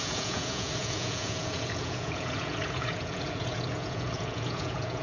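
Water poured from a bowl into a hot frying pan of stir-fried tomatoes, splashing and filling the pan. The frying sizzle at the start dies down after a second or two as the water covers the pan.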